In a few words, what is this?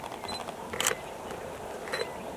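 camera shutter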